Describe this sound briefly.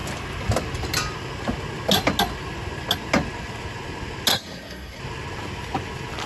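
Pop-up camper's bunk end being handled during break down: a handful of sharp metallic clicks and clanks, some ringing briefly.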